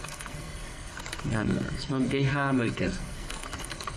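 Scattered clicks of a computer keyboard and mouse, in small clusters, as a text box on screen is edited.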